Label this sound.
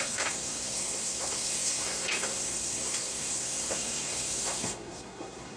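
dental suction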